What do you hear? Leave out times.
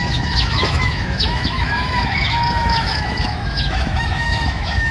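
Chickens and roosters calling.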